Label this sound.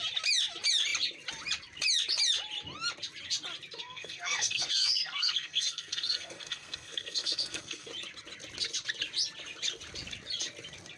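parrot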